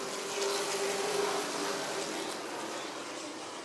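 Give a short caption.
Several 602 Late Model stock cars with GM 602 crate V8 engines running at speed in a pack.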